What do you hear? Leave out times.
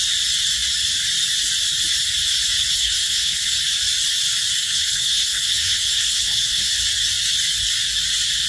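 Steady high-pitched hiss of an insect chorus, unbroken and even throughout.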